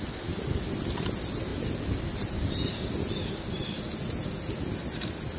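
Crickets trilling in a continuous, steady high-pitched chorus, faint, with a low rumble underneath.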